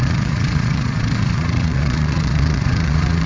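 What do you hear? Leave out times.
Ruris DAC 7000 ACC2 walk-behind rotary tiller's engine running steadily under load as its tines churn dry garden soil.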